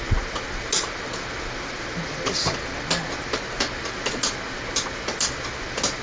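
Small screwdriver tip clicking and scraping inside a slot in a bamboo tray's frame, probing for and picking at dried wood glue: irregular light ticks and short scrapes, the sharpest about half a second in.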